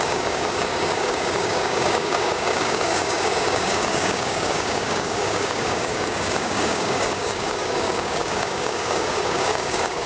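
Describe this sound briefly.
Steady wind rush over the microphone of a motorcycle's onboard camera at road speed, with the bike's engine and tyre noise underneath.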